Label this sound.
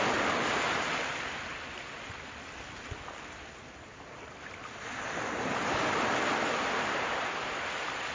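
waves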